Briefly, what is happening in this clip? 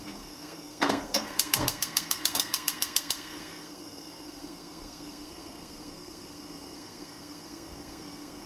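Kitchen handling knocks of a stainless saucepan.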